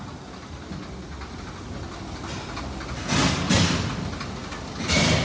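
Komatsu forklift engine running steadily at low speed, with two loud bursts of noise about three and four and a half seconds in.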